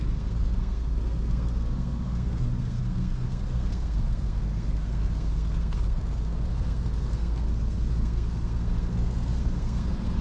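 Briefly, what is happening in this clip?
Steady cabin noise of a Volkswagen Passat B8 diesel under way on a wet road in the rain: a constant low rumble of tyres and engine.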